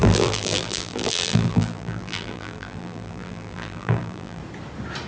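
A husky moving about on a wooden cabinet: a quick run of knocks and scuffles with one sharp loud knock, then a single knock a few seconds later. Dog sounds may be mixed in.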